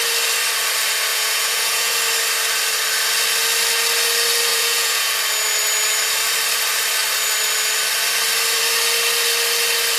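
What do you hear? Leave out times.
Valve refacer running, its grinding stone spinning with a steady motor whine and a hiss as a pitted exhaust valve's face is ground clean.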